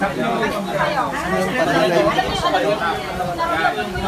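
Several people talking at once: the overlapping, indistinct chatter of a group.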